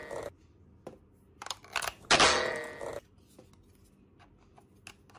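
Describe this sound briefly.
Hard plastic toys being handled: scattered clicks and knocks.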